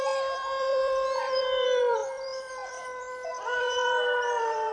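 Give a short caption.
Canine howling: several voices hold long, overlapping calls.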